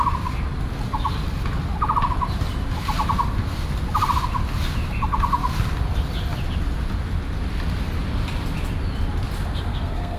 中壢藝術園區, Taoyuan City - in the Park
in the Park, Bird call, traffic sound